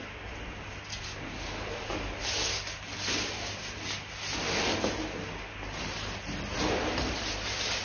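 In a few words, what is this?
paper wrapping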